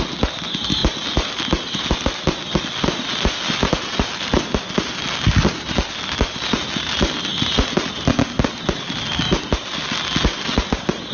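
Aerial fireworks exploding in rapid succession: several sharp bangs a second over a continuous crackling hiss.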